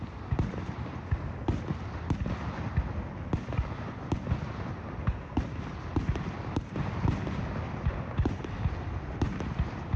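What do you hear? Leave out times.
Aerial firework shells bursting in a rapid barrage of bangs.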